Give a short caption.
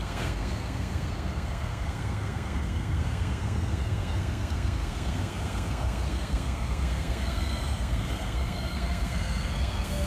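Jet aircraft engine rumble, steady and low, with a faint high whine above it.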